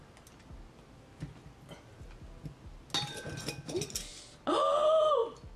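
A metal winged corkscrew being worked into a wine bottle's cork: faint clicks, then about a second of metallic rattling and scraping. Near the end comes a short, loud, high-pitched squeal that drops in pitch as it ends.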